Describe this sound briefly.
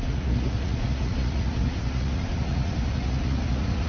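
Vehicle engine running with a steady low drone, heard from inside the cab.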